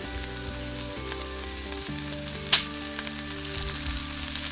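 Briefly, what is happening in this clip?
Sliced onion sizzling in hot oil with minced garlic and dried red chili in a frying pan, stirred and scraped with a wooden spatula. The sizzle starts suddenly at the outset.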